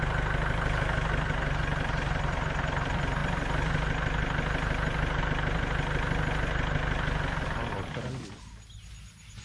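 Safari jeep's engine running steadily, then falling away about eight seconds in, leaving a quiet outdoor background with a few faint bird calls.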